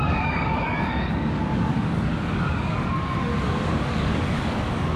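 Steel roller coaster train running along its track with a loud, steady rumble, while riders' screams rise and fall above it.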